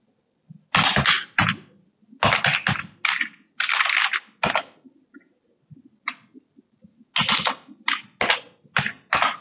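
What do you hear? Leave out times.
Typing on a computer keyboard: quick runs of keystrokes in several bursts, with short silent pauses between them.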